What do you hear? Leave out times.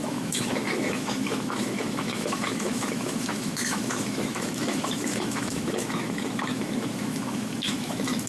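Close-miked chewing of crunchy Flamin' Hot Cheeto-crusted fried shrimp and chicken, with scattered sharp crunches and mouth clicks.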